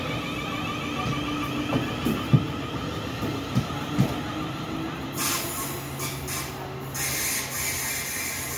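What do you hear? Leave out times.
South Western Railway Class 450 Desiro electric multiple unit pulling out of the platform, its traction motors giving a whine that slowly rises in pitch as it gathers speed.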